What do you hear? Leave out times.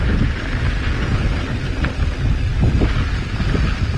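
Wind rushing over the camera microphone as a mountain bike rides down a rough dirt trail, with rattling and knocks from the bike over bumps.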